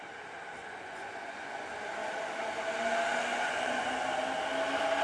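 JR East E233 series 5000 electric train pulling out and accelerating, its traction motor and inverter whine rising in pitch as the train gathers speed, over the rumble of the wheels.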